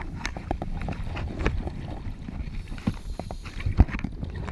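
Muffled underwater sound at a human-powered submarine: rumbling water noise with many irregular clicks and knocks, one sharper knock about three and a half seconds in.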